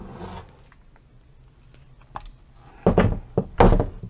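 Kar98AZ carbine's wooden stock and metal fittings knocking on a wooden tabletop as the rifle is turned over and set down: a faint click, then a quick cluster of sharp clunks in the last second and a half.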